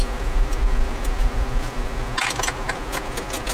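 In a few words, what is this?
ratchet wrench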